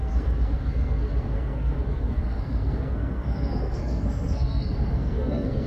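Low, steady outdoor rumble, with a few faint high bird chirps about three and a half to four and a half seconds in.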